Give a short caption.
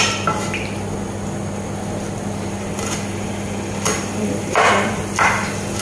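Wooden spatula stirring sliced garlic in oil in a non-stick frying pan, with a few sharp knocks of the spatula against the pan.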